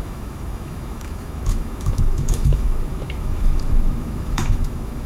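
Computer keyboard keys tapped a few times, faint and scattered, with one sharper click a little before the end.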